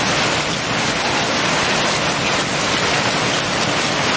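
Steady downpour of rain, an even hiss of drops hitting the ground and nearby surfaces.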